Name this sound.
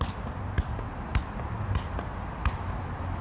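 soccer ball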